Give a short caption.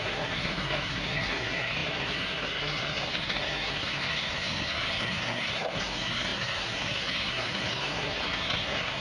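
Steady, loud din of sawmill machinery running together: the Wood-Mizer band sawmill and a board edger, a low steady hum under dense mechanical noise.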